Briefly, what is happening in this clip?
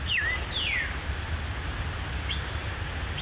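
Birds calling: a string of short, sharply falling whistled notes, several close together early on and a few more spaced out later, over a low steady rumble.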